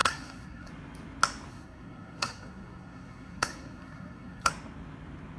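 Rotary step switch on a load cell simulator clicking from one detent to the next as it is turned back down, six sharp clicks about a second apart. Each click takes the simulated load down by one 100 kg step while the scale is unloaded toward zero.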